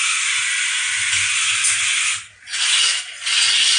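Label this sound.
hiss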